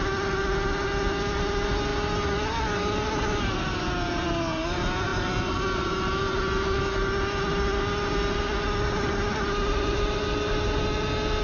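Sur-Ron L1E electric dirt bike's motor and drivetrain whining at riding speed, the pitch dipping briefly about four seconds in and then climbing back. A dense low rumble of wind and tyres on sand runs underneath.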